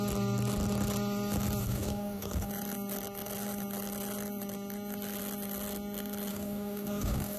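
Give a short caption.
MIG/MAG welding arc laying a weld pass on steel: a steady buzzing hum with frequent short, sharp crackles.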